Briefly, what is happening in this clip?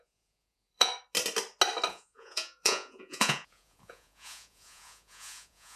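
Kitchenware handled at a dish rack.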